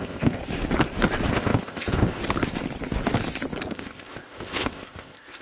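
Rustling and irregular knocking from a handheld camera jostled close against pine straw and brush, loudest at first and fading near the end.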